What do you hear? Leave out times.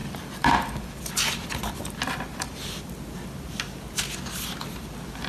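A hardcover picture book being opened on a wooden table and its pages turned by hand.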